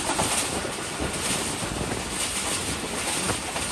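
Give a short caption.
Shalimar Express passenger train running at speed: a steady rumble of wheels on the rails, with repeated clicks as the wheels pass over the track.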